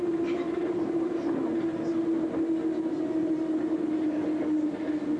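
MI79 RER electric train running, heard from the driver's cab: a steady motor whine that slowly falls in pitch as the train eases off, over the rumble of the wheels, with a few faint clicks from the rails.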